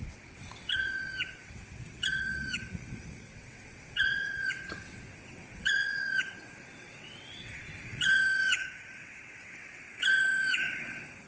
Soundscapes > Nature
A Black Woodpecker (Dryocopus martius) in an Austrian Wood (Burgenland) with different calls (warning) in the summer.